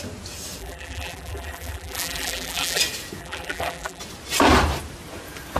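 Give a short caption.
Gloved hands rubbing and scrubbing a rusty steel helmet in a plastic tub of liquid: scratchy rubbing with small clicks and splashes. Later comes a sharp knock.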